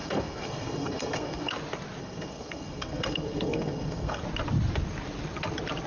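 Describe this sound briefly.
1890s Atlas automatic steam engine running under a low rumble, with irregular sharp metallic clicks and knocks from a wrench on its valve linkage. The valve gear is being field-adjusted because the valve timing is off when the engine runs on its governor.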